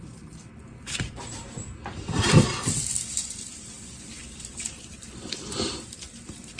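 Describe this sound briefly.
Hands squeezing and patting raw ground beef into a burger patty: soft, wet squishing and patting.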